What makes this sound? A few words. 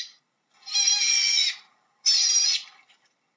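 otter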